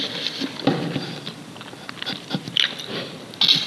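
Close-miked chewing of a mouthful of instant noodles: soft, wet mouth sounds, broken by a few sharp clicks about a second in, near three seconds and near the end.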